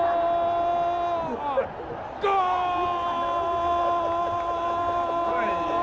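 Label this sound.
human voice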